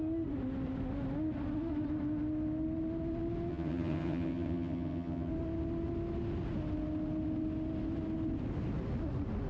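Radical SR3 race car's four-cylinder engine heard from the cockpit at full throttle, the note climbing slowly through each gear and dropping with upshifts about half a second, four and seven seconds in, over wind and road noise. The engine note drops out about eight and a half seconds in, leaving the wind and road noise.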